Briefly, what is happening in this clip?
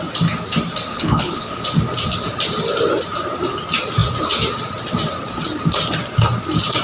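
Close-miked eating sounds: wet chewing and lip smacking while fingers mash and mix rice with curry on a steel plate, a string of irregular soft clicks and squelches. Under it a faint steady whine.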